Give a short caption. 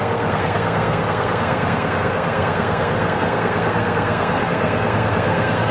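Ferry boat's engine running steadily under way, a constant low hum over an even rush of noise from the churning water.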